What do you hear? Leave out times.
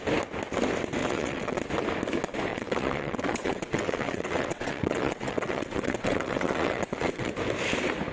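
Many fireworks and firecrackers going off at once: a dense, continuous crackle of sharp bangs with no pause.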